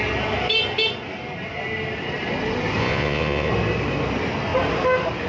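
Vehicle horns honking in two quick double beeps, a higher-pitched pair about half a second in and a lower-pitched pair near the end, over steady street traffic and crowd noise.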